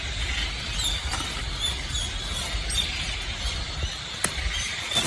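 Outdoor forest ambience: a steady low rumble under a high hiss, with short high chirps about once a second. A few sharp clicks come in the second half.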